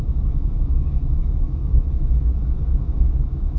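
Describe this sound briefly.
Car interior noise picked up by a dashboard camera while driving: a steady low engine and tyre rumble.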